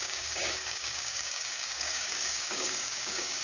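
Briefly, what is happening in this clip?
Whole spices crackling in hot oil in a nonstick kadai, with sharp taps of a spatula stirring them.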